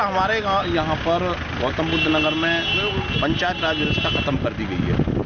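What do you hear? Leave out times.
A man speaking Hindi into a close microphone, with a steady hum of road traffic behind.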